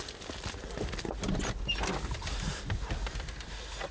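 Dry grass rustling and scraping against the camera and clothing, with irregular knocks and handling noise from people moving along a trench, over a low rumble.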